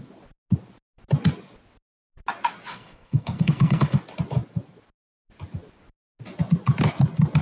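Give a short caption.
Typing on a computer keyboard: quick runs of keystrokes in about five bursts with short pauses between.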